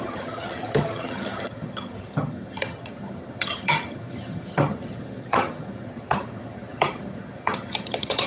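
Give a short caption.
Parotta dough balls being tossed about in a plastic container.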